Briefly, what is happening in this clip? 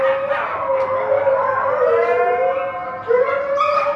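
Red wolves howling: several long howls that rise and fall and overlap one another.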